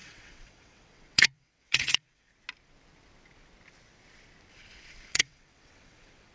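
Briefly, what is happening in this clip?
Mountain bike ridden along a wet, muddy trail, heard from a helmet-mounted camera: a steady hiss of tyres and rushing air.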